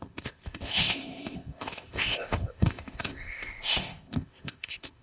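Irregular clicks and rubbing handling noise from a camera being moved about, over a faint steady low rumble.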